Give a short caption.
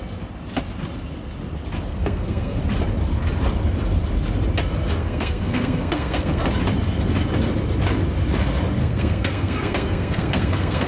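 Container wagons of a freight train rolling past, a steady low rumble with repeated clicks and clacks from the wheels on the rail.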